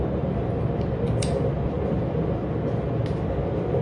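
A few small, light clicks of a metal bobbin case and bobbin being handled, the clearest about one and a half seconds in, over a steady background hiss.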